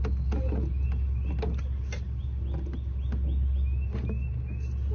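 Plastic cold air intake tube being twisted and worked loose from the throttle body by hand: scattered clicks and knocks of plastic and the metal band clamp, over a steady low hum.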